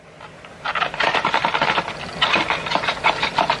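Cardboard advent calendar box being handled and shaken, with a plastic-wrapped item inside giving a rapid, irregular run of crinkles and small knocks that starts about a second in.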